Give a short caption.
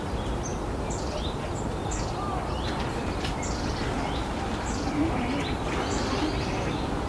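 Outdoor ambience: small birds chirping and calling in short, high notes throughout, over a steady low background noise.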